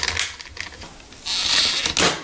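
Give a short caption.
A Phillips screwdriver pressing and prying at the plastic trim clips of a steering wheel: scraping, with a string of sharp plastic clicks and snaps.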